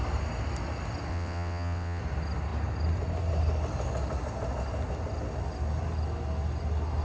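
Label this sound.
crickets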